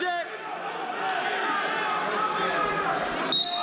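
Voices calling and chattering across a gym. About three and a half seconds in, a single slap on the wrestling mat comes with a short, shrill referee's whistle blast, the signal for a fall (pin).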